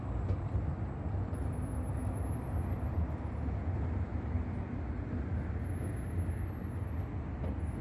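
Steady road traffic from a multi-lane boulevard: a continuous low rumble and tyre rush of passing cars.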